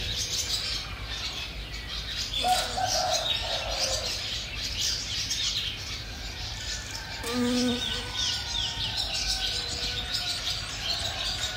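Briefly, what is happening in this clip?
Many small birds chirping at once in a steady, busy chorus. Now and then a brief lower sound stands out.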